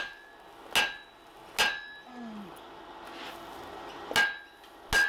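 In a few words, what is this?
hammer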